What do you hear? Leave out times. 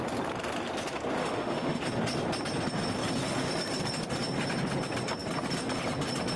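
Philadelphia Toboggan Company wooden roller coaster train climbing its chain lift hill: a steady mechanical clatter of the lift chain and wheels on the track, thick with rapid clicks.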